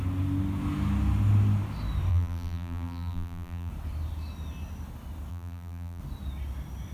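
A low vehicle-like rumble that eases off about two seconds in, with small birds giving short, high chirps throughout.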